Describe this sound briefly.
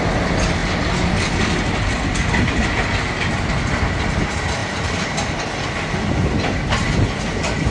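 Scania tipper truck's diesel engine running.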